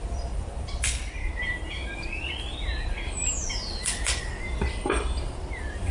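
Wild birds chirping and whistling, with one falling whistle a little past the middle, and a few sharp clicks or knocks, the loudest about five seconds in.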